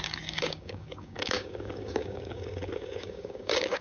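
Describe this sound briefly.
LEGO spinning top spinning in a plastic dish, giving several sharp knocks as it strikes the dish.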